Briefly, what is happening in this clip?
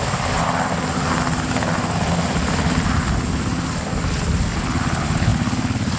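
UH-60J rescue helicopter's main rotor and twin turboshaft engines running loud and steady as it flies in low to land.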